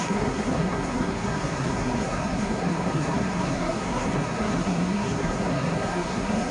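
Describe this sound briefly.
Ring-die pellet mill running steadily under load, pressing chestnut wood chips mixed with coffee grounds into pellets: a continuous mechanical drone with several steady tones.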